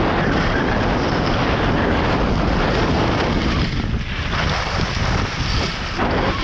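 Wind rushing over the microphone of a camera carried by a skier moving downhill, mixed with the hiss of skis sliding over packed snow. The noise is loud and steady, with a couple of brief dips partway through.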